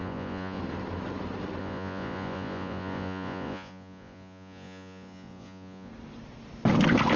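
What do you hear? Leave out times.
Honda-engined OBRA petrol cement mixer running, its tipped drum pouring a thin, wet cement slurry into a bucket.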